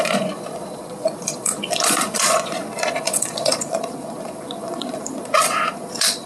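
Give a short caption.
Scissors snipping through the rubbery skin of a water-filled squeeze toy, with liquid dripping and splashing into a plastic bowl and wet squishing as the toy is squeezed. The sounds come in short bursts with quiet gaps between them, and there are two dull knocks.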